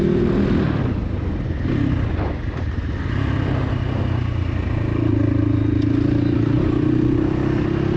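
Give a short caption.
Dirt bike engine running under way as it is ridden. Its pitch climbs as it accelerates and drops back at each gear change, several times over.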